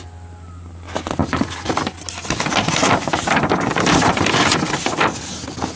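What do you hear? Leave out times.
A folded paper instruction manual being handled and unfolded.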